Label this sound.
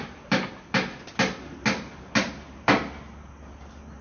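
goat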